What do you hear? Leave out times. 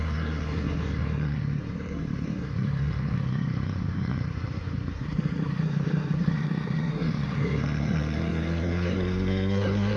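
KTM Duke 390's single-cylinder engine through an Akrapovic Racing Line exhaust, under way with the revs rising and falling.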